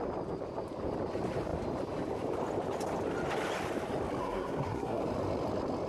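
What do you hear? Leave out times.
Diesel pickup truck with vertical exhaust stacks running as it tows a trailer. It is heard from the open trailer right behind it, mixed with steady wind and road noise.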